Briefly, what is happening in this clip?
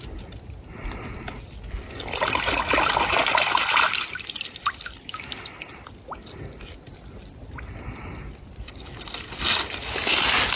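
Muddy puddle water sloshing and trickling as a pistol is dipped in and lifted out, mostly faint.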